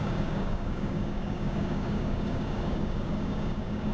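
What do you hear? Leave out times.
Steady road and engine noise inside a vehicle cruising on an interstate highway: a low rumble of tyres and engine drone that holds even throughout.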